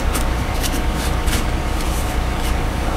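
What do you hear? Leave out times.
Paintbrush bristles dabbing and scratching paint onto a sculpted model tree: an irregular run of small scratchy ticks, heard over a steady low hum.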